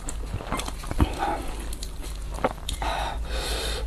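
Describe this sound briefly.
Close-miked eating sounds: a person chewing and slurping noodles and pan-fried dumplings, with many small wet mouth clicks and audible breathing.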